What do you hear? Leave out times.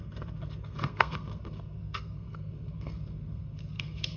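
Small cardboard box being handled and opened: scattered sharp taps and clicks of the box and lid.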